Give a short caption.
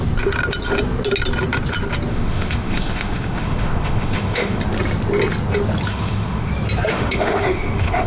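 Spanners clinking on the nuts and bolts of a hand water pump's base flange as it is unbolted: irregular sharp metal clicks and clanks.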